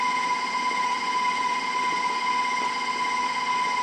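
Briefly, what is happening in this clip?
KitchenAid tilt-head stand mixer's motor running at a raised speed, a steady, even whine as the flat beater whips a lemon custard batter in the steel bowl.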